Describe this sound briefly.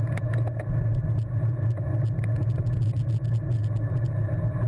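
Loud, steady wind rumble buffeting the microphone of a camera riding along on a road bike at race speed.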